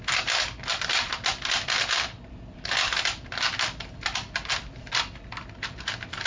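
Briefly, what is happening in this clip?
3x3 Rubik's cube being turned rapidly with one hand: quick runs of plastic clicks as the layers snap round during a speedsolve.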